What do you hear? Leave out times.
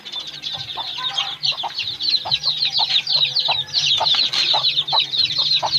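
Chickens clucking.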